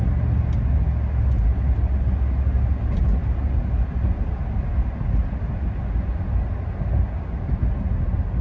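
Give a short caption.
2004 Chevrolet SSR's 5.3-litre V8 heard from inside the cabin while cruising, a steady low engine drone with road noise.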